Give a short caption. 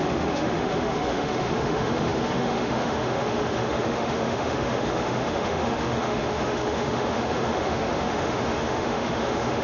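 1977 Caterpillar D8K crawler dozer's six-cylinder diesel engine idling steadily.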